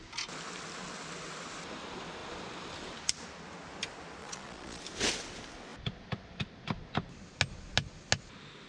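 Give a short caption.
Hatchet pounding a green wooden stake into stony ground.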